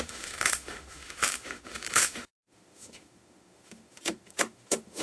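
A hand squeezes and crushes crumbly, foam-textured slime, making a crackling crunch with louder crunches about once a second. After a sudden cut, fingers pressing glossy clear jelly slime make quieter sticky clicks and pops.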